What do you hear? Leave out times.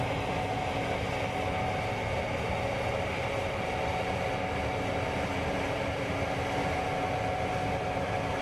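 Gleaner S96 combine running steadily under load while harvesting soybeans: an even mechanical drone with several steady whining tones held through.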